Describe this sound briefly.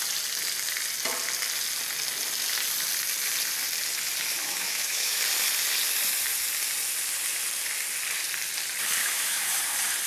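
Fish fillets frying in butter and oil in a nonstick pan: a steady sizzle.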